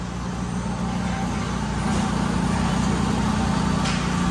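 Steady mechanical hum with one low tone over a rushing noise, growing a little louder over the first two seconds, with a couple of faint clicks.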